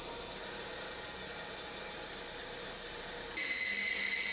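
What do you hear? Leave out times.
Bandsaw running steadily while its blade cuts a thick apron board along a curved layout line.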